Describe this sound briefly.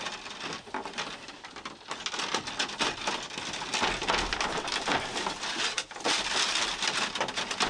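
Thin split-bamboo strips rustling, clicking and scraping against each other and on a bamboo slat floor as they are woven by hand into a basket base: many quick, irregular clicks and crackles.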